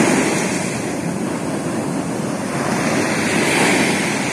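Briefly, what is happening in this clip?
Ocean surf.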